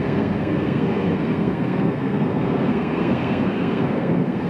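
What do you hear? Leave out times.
Steam-hauled passenger train, Southern locomotive 34105 'Swanage' with its coaches, running away along the track with steady heavy rumbling.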